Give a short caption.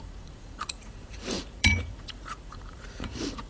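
A spoon clinking against a ceramic soup bowl while eating.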